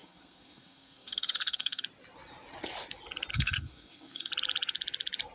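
Frogs calling from the wetland: short, fast pulsed trills, each under a second or so, repeated five or so times. Two dull thumps, one about three seconds in and one near the end, are louder than the calls.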